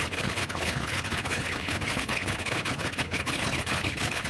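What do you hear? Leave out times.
Supercharged 14-cylinder Bristol Hercules sleeve-valve radial aircraft engine running on a test stand with its propeller turning: a loud, steady run with rapid, crackling exhaust pulses.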